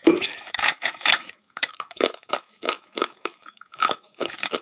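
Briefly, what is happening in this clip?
Close-up crunching and chewing of coloured blackboard chalk sticks: clusters of sharp, crisp crunches as pieces are bitten off and chewed.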